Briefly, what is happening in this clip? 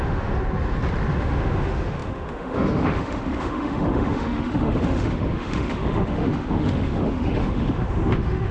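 Wind buffeting the microphone of a rider on an ENGWE M20 electric bike, over a steady hum from the moving bike that changes pitch a few times.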